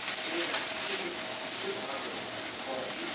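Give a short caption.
Food sizzling steadily on a teppanyaki griddle.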